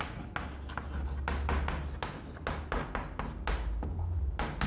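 Chalk writing on a blackboard: a quick string of sharp taps and short scratches as the letters and figures are written.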